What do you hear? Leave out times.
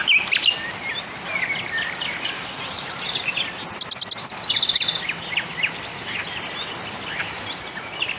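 Birds singing and calling.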